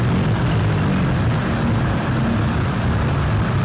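Tuk-tuk (auto-rickshaw) engine running loud and close as the three-wheeler pulls away.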